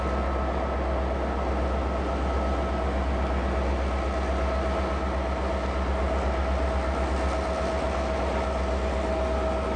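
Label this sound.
diesel locomotive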